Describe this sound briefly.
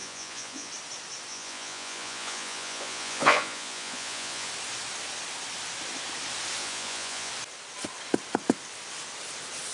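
Forest ambience of insects trilling in a high, evenly pulsing buzz over a steady hiss.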